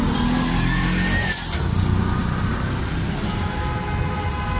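City street traffic: motor vehicle engines running close by over a steady rumble of road noise.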